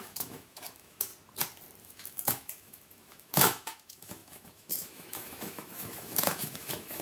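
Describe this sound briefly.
Cardboard shipping box being opened by hand: packing tape tearing, flaps scraping and being pulled open, with irregular knocks and clicks of cardboard being handled.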